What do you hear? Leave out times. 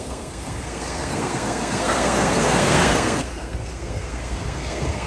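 Small waves breaking and washing up onto a sandy beach.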